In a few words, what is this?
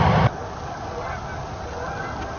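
geese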